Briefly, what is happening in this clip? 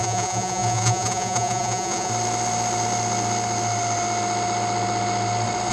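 Multirotor drone's electric motors and propellers whining at a steady pitch, picked up by the drone's own onboard camera.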